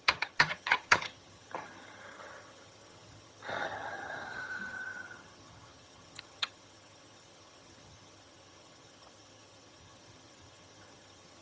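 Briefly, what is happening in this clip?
Typing on a computer keyboard.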